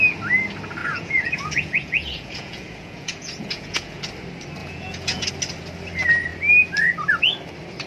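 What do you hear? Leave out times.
Caged white-rumped shamas (murai batu) calling in about five short bursts of quick whistled chirps that slide up and down, with scattered sharp clicks and taps between them.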